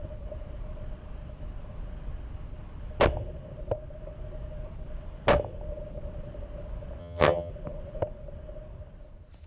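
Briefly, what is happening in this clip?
Steady wind buffeting on the microphone.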